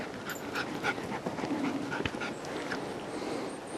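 A dog panting close by, in quick short breaths that run for the first two-thirds and then ease off.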